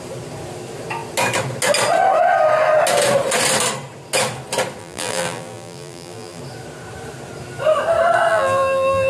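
A rooster crowing twice, a long pitched call about one and a half seconds in and another near the end. Several sharp, loud clatters fall around the first crow.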